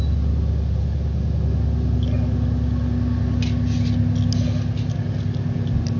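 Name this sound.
toy bricks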